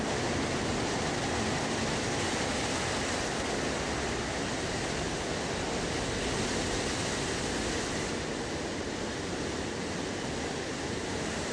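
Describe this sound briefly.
WashTec SoftCare2 Pro rollover car wash at work, its spinning cloth brushes and water spray making a steady rushing wash noise against the car.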